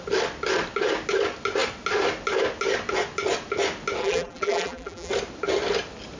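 Metal palette knife scraping quickly back and forth over a dry painted panel, spreading a thin layer of clear cold wax medium, about three strokes a second. The strokes stop a little after five and a half seconds in.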